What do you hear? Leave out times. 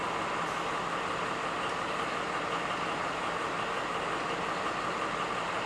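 The MTU 4000 diesel engine of a DB class 218 diesel-hydraulic locomotive, running steadily with the locomotive at standstill. A thin, steady whine sits above the engine sound.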